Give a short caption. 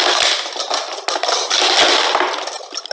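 Plastic sport-stacking cups clattering as they are rapidly stacked up and brought down on a stacking mat.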